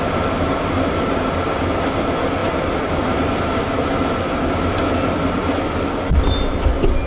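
Winix 5500-2 air purifier's fan running at its top speed (speed 4), a steady rush of air with a faint hum. Low thuds and rumbling come in about a second and a half before the end.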